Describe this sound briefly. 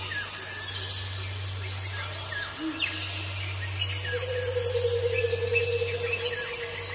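A steady chorus of insects with scattered bird chirps and calls over a low hum.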